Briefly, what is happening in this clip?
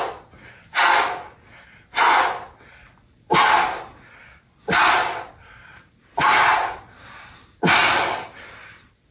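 A man breathing hard through a set of dumbbell hammer curls.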